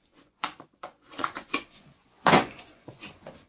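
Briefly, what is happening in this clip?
Hard plastic motor housing of an industrial vacuum cleaner clicking, knocking and creaking irregularly as it is worked and prised apart by hand with a tool.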